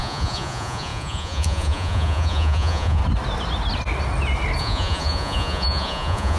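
Garden birds chirping in short, repeated high calls over a low outdoor rumble, with a faint click or two and a brief thump about two and a half seconds in.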